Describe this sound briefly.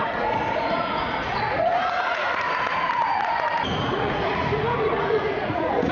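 Basketball bouncing on a gym's hardwood floor during a game, with players and spectators calling out throughout.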